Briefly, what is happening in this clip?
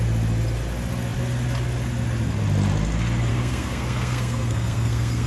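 1955 Ferguson TO35 tractor's engine running steadily as the tractor drives, its pitch briefly dipping and recovering several times.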